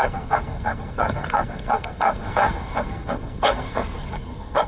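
A dog panting quickly and rhythmically, about three breaths a second.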